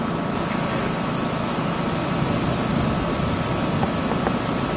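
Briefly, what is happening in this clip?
Steady outdoor ambience: a continuous high, evenly pulsing insect trill over a low hum of distant traffic.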